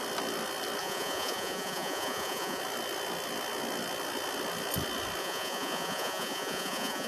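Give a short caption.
Air-conditioner unit running: the rotary compressor humming with a few steady tones over an even rush of condenser-fan air, while the system is being charged with refrigerant through the low-side gauge.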